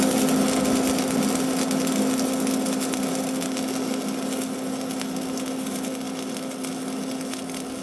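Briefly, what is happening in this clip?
Stick (MMA) welding arc from a 3.2 mm 6013 electrode laying a fillet weld on DC: a steady crackle and sizzle with a constant hum under it, slowly getting quieter as the run goes on.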